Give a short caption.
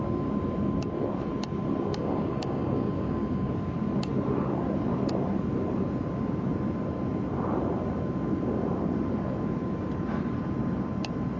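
Helicopter flying overhead.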